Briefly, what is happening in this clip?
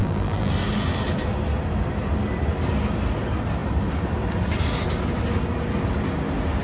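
Covered hopper cars of a CSX freight train rolling past: a steady rumble of steel wheels on rail.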